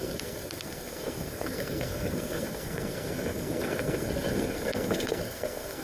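Mountain bike rolling along a stony dirt trail: a faint, steady low crunching of the tyres on gravel, with sharp rattling clicks from the bike over stones, a few about half a second to half a second in and a cluster about four and a half seconds in.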